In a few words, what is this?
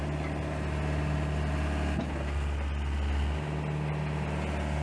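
excavator engine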